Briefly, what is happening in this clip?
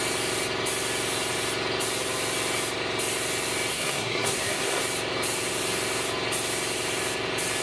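Air-driven gravity-feed paint spray gun hissing as it sprays metallic green automotive paint onto steel fireplace pipes, with a steady machine hum beneath.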